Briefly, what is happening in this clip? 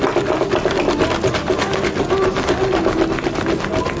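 Garlic cloves rolled inside a silicone garlic-peeler tube, pressed back and forth under the palm on a wooden cutting board: a rapid, uneven run of small crackling clicks as the papery skins break loose.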